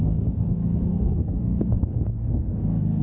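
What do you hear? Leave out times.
A 1993 Honda Magna's V4 engine running under way.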